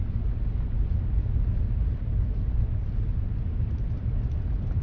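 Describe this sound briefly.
Steady low rumble of road and engine noise inside a moving car's cabin.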